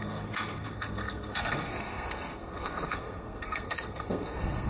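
Footsteps on snow and frozen ground: a few sharp, irregularly spaced crunches, the loudest about half a second in.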